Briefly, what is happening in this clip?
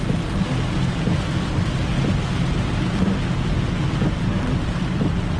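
Heavy rain falling on a car's roof and windscreen, heard from inside the car as a steady, dense hiss.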